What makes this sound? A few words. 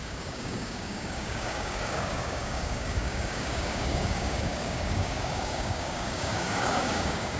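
ocean waves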